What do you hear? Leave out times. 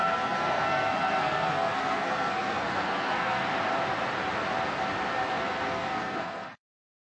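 Wind buffeting the microphone in uneven gusts.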